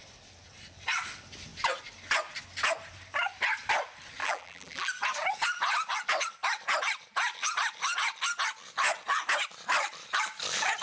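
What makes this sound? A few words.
dog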